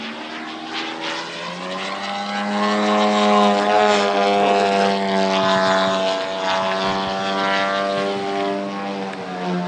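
Engine and propeller of a radio-controlled aerobatic model airplane running at steady high throttle, one even engine note that grows louder over the first few seconds as the plane comes closer, dips slightly near the end and swells again.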